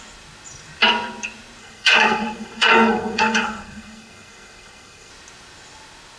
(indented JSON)
{
  "title": "Lithuania, Vilnius, rain drops on metal",
  "date": "2012-11-06 12:50:00",
  "description": "some kind of metallic watchtower and rain on it...recorded with contact mics",
  "latitude": "54.69",
  "longitude": "25.30",
  "altitude": "150",
  "timezone": "Europe/Vilnius"
}